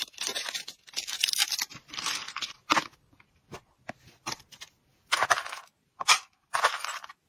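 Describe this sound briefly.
Dry hamster treats and pellets rattling and clicking as they are poured and tipped into a clear plastic tub on a kitchen scale, with the crinkle and rustle of clear plastic bags being handled. It comes in uneven bursts of pouring and handling, with short quiet gaps between.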